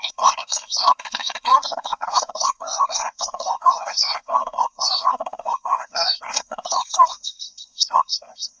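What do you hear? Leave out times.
White-breasted waterhen chicks calling for their parent: a dense, unbroken chorus of high, thin peeps, several sliding downward, over lower raspy calls.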